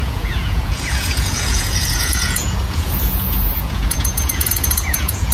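Fishing reel on a feeder rod being worked while a hooked barbel is played, with a quick run of clicks about three and a half seconds in, over a steady low rumble.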